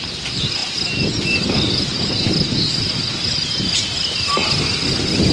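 Steady high-pitched insect chorus with a few short bird chirps over it and a low rushing noise underneath.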